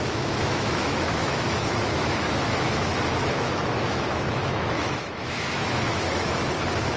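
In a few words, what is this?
rocket thrusters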